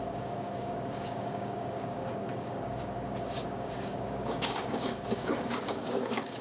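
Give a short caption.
Steady room hum carrying one constant tone.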